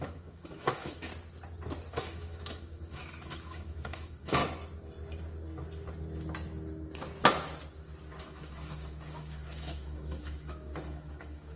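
A curved steel panel cut from a propane tank being handled on a wood-topped workbench: scattered clanks, taps and scrapes of metal, with two louder knocks around the middle, over a steady low hum.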